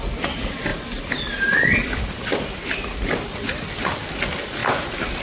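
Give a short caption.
Three-wheeled baby stroller rolling over a rough concrete alley as it is pulled along.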